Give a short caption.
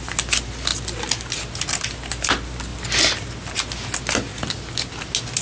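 Trading cards being flicked through by hand and dropped onto stacks: scattered light clicks and taps of card on card at an uneven pace, over a low steady hum.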